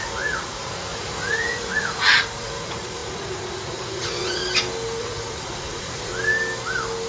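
Parrots chirping: short rising-and-falling whistles, mostly in pairs, and a brief harsh call, over a steady whirring hum. A short burst of noise about two and a half seconds in is the loudest sound.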